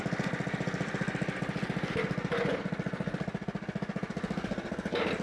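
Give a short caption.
Portable band sawmill's small engine running steadily with an even pulse.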